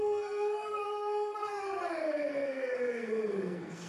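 A man's voice over the arena PA in one long drawn-out call, held steady for about a second and a half and then sliding down in pitch. The call announces the bout's winner.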